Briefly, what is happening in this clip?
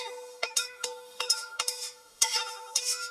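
Metal cookware and utensils clinking and clattering, a rapid run of strikes with a ringing metal tone beneath them.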